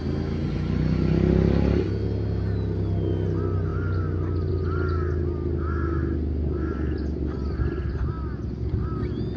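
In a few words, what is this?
RC plane motor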